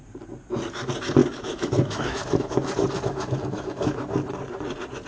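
A handheld scratching tool scraping the coating off a paper lottery scratch-off ticket in quick, repeated strokes, starting about half a second in.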